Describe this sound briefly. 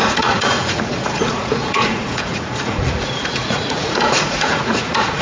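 Irregular sharp clicks and light knocks, a dozen or so at uneven intervals, from hands working the plastic timing belt cover and nearby fittings in a car's engine bay.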